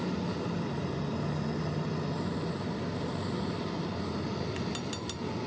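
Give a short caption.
Steady mechanical rumble with a low hum, like vehicle or engine noise.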